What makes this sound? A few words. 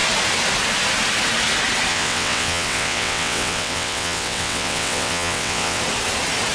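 rain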